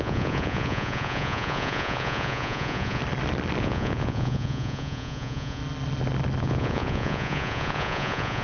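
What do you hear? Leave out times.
Tarot 680 Pro hexacopter's electric motors and propellers running in flight: a steady low hum, with a rushing hiss of air over the microphone that swells and eases several times.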